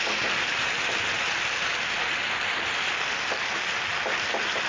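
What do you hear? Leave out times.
Beef cubes and chopped tomatoes sizzling steadily in a hot frying pan while a slotted turner stirs them, with light scrapes against the pan.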